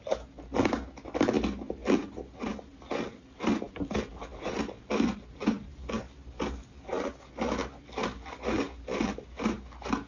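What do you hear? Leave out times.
Chunks of freezer frost bitten and chewed.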